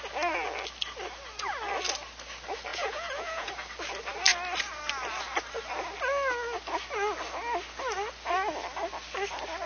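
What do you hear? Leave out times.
Newborn golden retriever puppies squeaking and whimpering.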